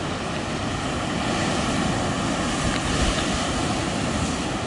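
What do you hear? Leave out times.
Ocean surf breaking against lava sea cliffs.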